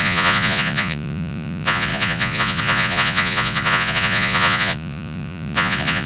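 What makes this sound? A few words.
keyboard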